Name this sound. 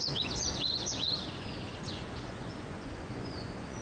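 songbird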